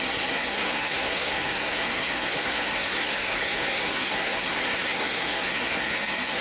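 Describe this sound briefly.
Homemade sawmill running steadily while sawing a log of acacia hardwood fed through on its carriage, a constant mechanical drone with a few steady tones.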